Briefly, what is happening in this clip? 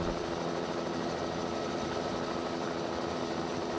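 Helicopter running.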